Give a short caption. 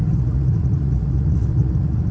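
Cabin noise inside a Boeing 747-8 Intercontinental airliner: a steady, loud low rumble.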